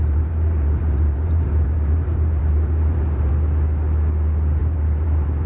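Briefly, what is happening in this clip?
Steady low drone of airliner cabin noise: engines and air rushing through the cabin, unchanging throughout.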